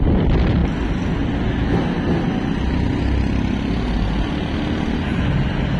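Steady low rumble of a double-decker bus driving along, heard from its upper deck, with engine and road noise blending into the traffic around it.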